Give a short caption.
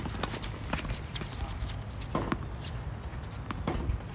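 Tennis rally on a hard court.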